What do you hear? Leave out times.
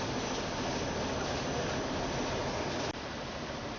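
Rockwool sandwich panel production line running, with a steady, dense mechanical noise from its machinery and rollers as steel sheet feeds through.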